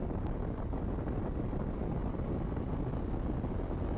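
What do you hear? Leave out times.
Indian Scout 101's liquid-cooled 1250 V-twin running steadily at highway speed, mixed with heavy wind rush over the microphone.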